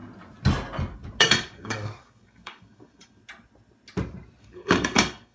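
Kitchen handling sounds: about five separate knocks and clatters of cookware and utensils, with a quiet gap in the middle.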